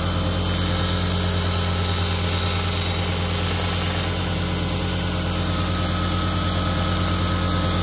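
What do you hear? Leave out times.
Electric bench grinder motor running with a steady hum, while a D2 steel bowie knife blade is ground on its wheel, giving a steady hiss that shifts a few times as the blade is moved.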